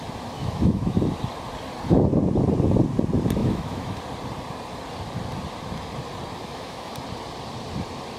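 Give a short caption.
A honeybee swarm in flight: the steady hum of thousands of bees, with gusts of wind hitting the microphone a few times.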